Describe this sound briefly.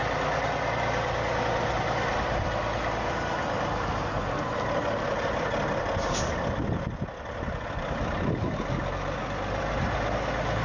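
The Caterpillar C15 inline-six diesel of a 2007 Sterling L9500 semi tractor runs steadily as the truck moves about.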